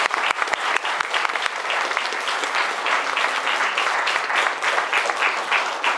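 Audience applauding: many people clapping steadily in a dense, even patter.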